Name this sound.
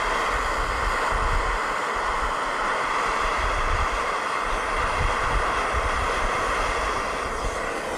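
vacuum cleaner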